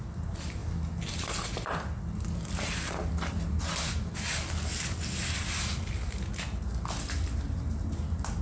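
Hands scooping and pressing loose potting media into a plastic pot around a sancang bonsai's roots: scattered crunching and rustling, with one sharp click about one and a half seconds in, over a low steady hum.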